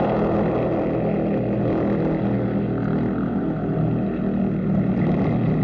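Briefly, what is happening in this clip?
Several 1963 NASCAR stock cars' V8 engines racing flat out on the track.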